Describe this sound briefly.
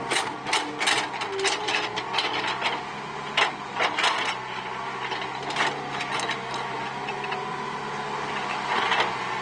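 Hitachi EX120 hydraulic excavator working: its diesel engine runs steadily under a whine that rises and falls.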